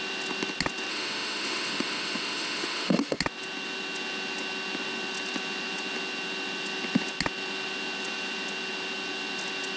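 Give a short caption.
Computer mouse clicking.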